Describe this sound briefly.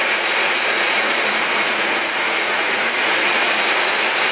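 Bosch table saw running and cutting a sheet of masonite hardboard.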